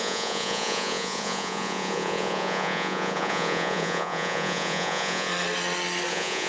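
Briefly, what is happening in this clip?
Bomber-class stock cars racing on a short asphalt oval, several engines running hard at once, their pitch drifting up and down as the cars pass.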